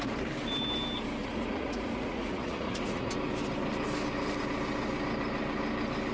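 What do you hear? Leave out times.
The 2010 John Deere 7130 tractor's six-cylinder diesel engine is started with the key and catches straight away, heard from inside the cab.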